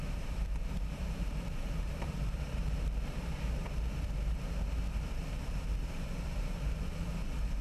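Steady rush of air around a Duo Discus glider in flight, heard inside the cockpit as a loud, even low rumble of wind noise, with the landing gear extended.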